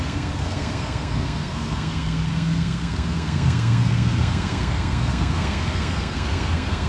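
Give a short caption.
Road traffic passing in the rain, heard from inside a parked car.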